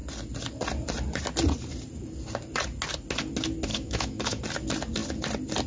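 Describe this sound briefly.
A deck of tarot cards being shuffled in the hands: a rapid, irregular patter of card clicks that comes in runs with a few short pauses between them.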